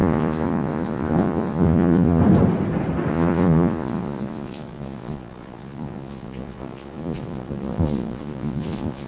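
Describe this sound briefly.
Thunderstorm: rain falling with rolling thunder, fading in from silence.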